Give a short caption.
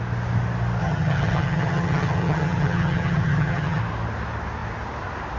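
Jet airliner engines running on the ground, a steady distant roar.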